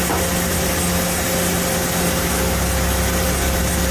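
Haas VF-3SS CNC vertical machining center running with a steady electrical hum as its table traverses along its axis, getting slightly louder about two and a half seconds in.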